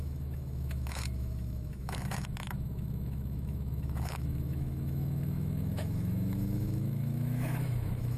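Turbocharged Subaru Impreza GC8 flat-four engine, with open downpipe and Raceland muffler, heard from inside the cabin. It pulls at low revs, then climbs steadily in pitch and gets louder over the last few seconds as the car accelerates. Several short sharp knocks are heard along the way.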